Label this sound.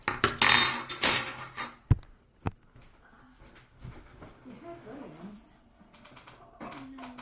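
spoons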